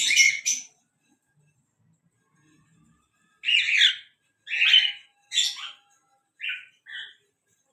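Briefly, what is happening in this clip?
Male cockatiel chirping.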